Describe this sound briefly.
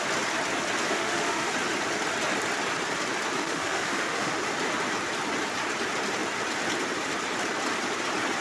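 Very heavy rain pouring down onto corrugated metal roofs, a dense, steady hiss that does not let up.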